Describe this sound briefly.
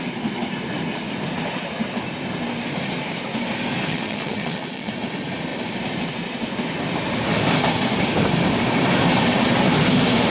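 Rajdhani Express coaches passing at speed close by.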